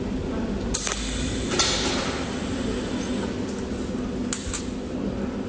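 Cold welding machine tack-welding steel with its pen electrode: a crackling burst of discharge about half a second in, lasting under a second, then two short zaps around four seconds in, over a steady low hum.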